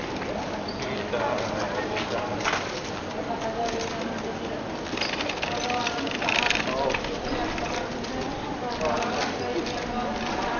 Rue Jules Joffrin, Saint-Denis, France - Side of Covered Market, Saint Denis
This recording is one of a series of recording mapping the changing soundscape of Saint-Denis (Recorded with the internal microphones of a Tascam DR-40).
27 May, 11:00